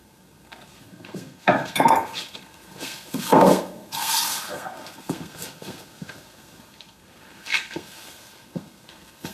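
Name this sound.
engine hoist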